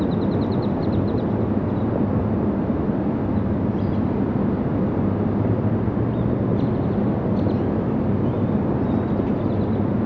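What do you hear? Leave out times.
Steady low hum of idling and passing road traffic, with small birds chirping over it.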